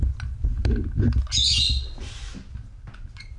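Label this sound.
bird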